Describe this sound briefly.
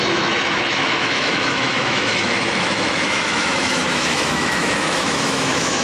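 Airbus A320-200 jet airliner flying past low on approach with its gear down.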